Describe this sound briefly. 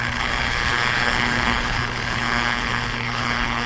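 Motor of an RC Cessna 182 model plane running steadily in flight, a continuous low hum, with air rushing over the wing-mounted camera's microphone.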